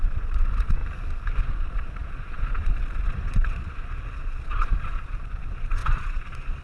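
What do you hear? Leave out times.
Wind buffeting the microphone of a mountain bike riding fast down a dirt trail, over the rumble of tyres on dirt and the bike rattling over bumps, with a few sharp knocks.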